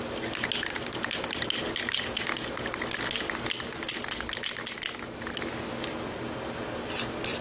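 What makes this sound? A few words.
spray paint can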